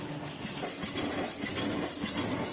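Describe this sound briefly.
Small sheet-fed offset printing press running, its rollers, belt drive and sheet feeder making a steady rhythmic mechanical clatter.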